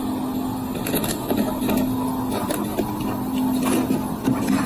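Small bag packaging machine running with a steady hum, while a sealed aluminium-foil pouch crinkles and crackles in a hand, the sharpest crackles about three and a half seconds in.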